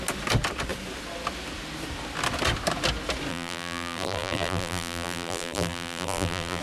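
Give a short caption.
Plastic dashboard trim of a Toyota HiAce being worked loose by hand: irregular clicks, knocks and rattles of the panel and its clips, over a steady hiss.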